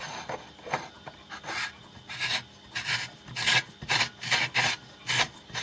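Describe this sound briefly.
A screw-base light bulb being twisted into a tight lampholder, its threads scraping and grinding in short strokes despite a little oil.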